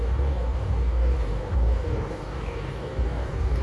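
Low, steady rumble of a bus's engine and running gear, heard from inside the driver's cab as it pulls slowly into a turn.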